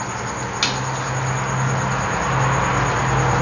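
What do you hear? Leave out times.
A cricket trilling steadily, high-pitched, with three sharp clicks of a metal spatula against the wok and bowl as curry is served out.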